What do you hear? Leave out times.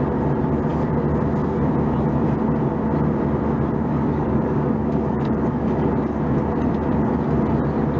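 Steady cabin noise of an Airbus A320-214 in cruise, heard from a window seat: the hum of its CFM56 turbofan engines under an even rush of airflow, with a few steady low tones.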